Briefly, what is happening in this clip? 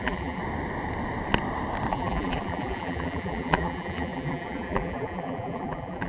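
Steady rush of a shallow stream tumbling over rocks.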